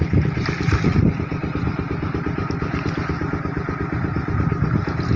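A small engine running steadily with an even, rapid low chugging.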